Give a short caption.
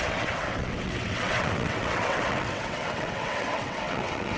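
A Boeing 787-9's twin jet engines as the airliner flies low over the runway and lands.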